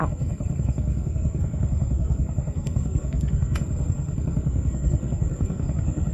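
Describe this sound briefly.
Small boat engine running steadily with a fast, even low chug.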